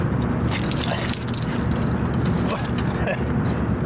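A hooked rainbow trout splashing in shallow water among rocks as it is handled by hand: a few short splashes and knocks over a steady low rumble.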